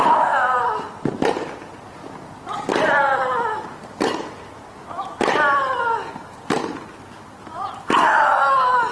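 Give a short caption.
A long tennis rally.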